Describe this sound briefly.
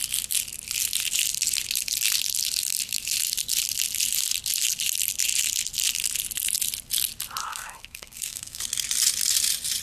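Foil being crinkled and torn right at the microphone: a dense, steady crackle of many small crinkles and tears.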